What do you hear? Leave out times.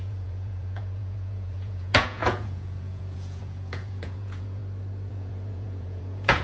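Kitchen cupboard doors being opened and shut, giving four sharp knocks and bangs.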